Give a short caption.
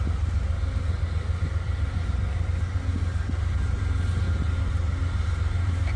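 Diesel freight locomotive engine running: a steady, deep, rapidly pulsing rumble that grows slowly louder.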